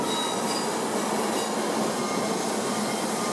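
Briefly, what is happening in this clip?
Diesel multiple units rolling slowly through a station over curved track, their wheels squealing.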